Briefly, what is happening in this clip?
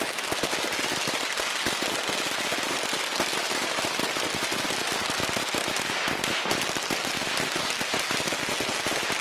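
A Liuyang 'Hindoe 7000' firecracker roll, a long three-layer string of nitrate crackers, burning through as a dense, unbroken crackle of rapid bangs.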